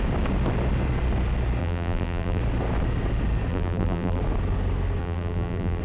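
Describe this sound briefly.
Motorcycle engine running steadily at road speed under heavy wind rush on the microphone.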